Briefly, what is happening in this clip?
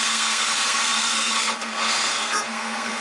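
Metal lathe running while a two-wheel knurling tool is pressed into the turning metal bar, a steady mechanical whir.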